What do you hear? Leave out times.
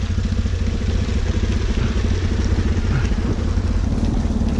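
Motorcycle engine running while riding off-road, its note rising and falling with the throttle.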